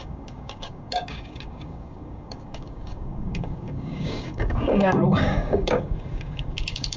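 Snap-off utility knife blade being slid out, a quick run of ratcheting clicks near the end. A louder scraping clatter comes a couple of seconds before, with faint scattered clicks earlier on.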